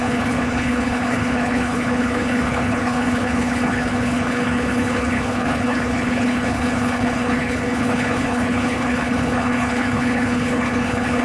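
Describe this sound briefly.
Bosch WAQ28470GB washing machine spinning its empty drum at full 1400 rpm speed: a steady, unchanging whine over an even rush, with no rise or fall in pitch.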